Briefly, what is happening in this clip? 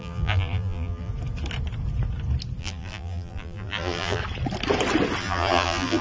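Scattered clicks and knocks from a wire fish trap being shaken out and knocked against the boat's side.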